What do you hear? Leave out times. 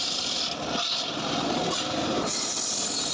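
Homemade circular table saw ripping a trembesi (rain tree) log lengthwise, the blade cutting without a break.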